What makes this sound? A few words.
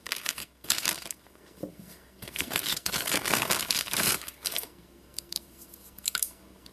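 plastic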